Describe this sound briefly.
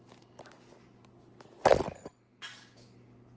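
Handling noise from a spiral notepad and a phone: scattered small clicks and rustles.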